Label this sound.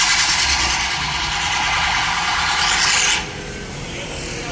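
traffic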